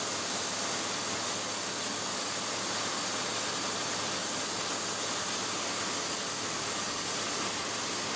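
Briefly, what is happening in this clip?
Brent Avalanche 96 Series grain cart unloading: the auger runs and grain pours from the spout into a semi trailer, a steady rushing hiss over the steady hum of the tractor engine.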